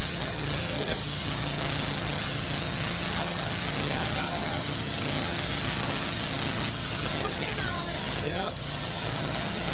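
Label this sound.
pressure washer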